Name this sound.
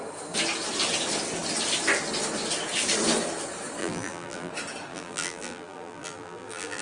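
water tap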